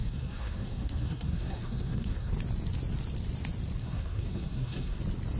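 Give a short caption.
Outdoor nature ambience: a steady low rumble under an even, high pulsing chirr.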